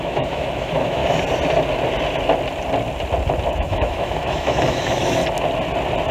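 Steady rain falling on a car's roof, heard from inside the cabin, with a low rumble underneath.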